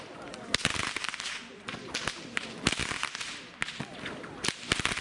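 Many Hungarian herdsmen's whips cracking together in an uneven volley, several sharp cracks a second overlapping one another. Crowd voices run faintly underneath.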